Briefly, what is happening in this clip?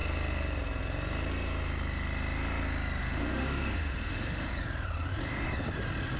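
KTM 890 Adventure's parallel-twin engine running at low road speed, its pitch rising and falling with the throttle, over a steady low rumble.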